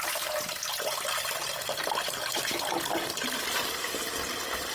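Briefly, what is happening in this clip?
Metal parts clinking.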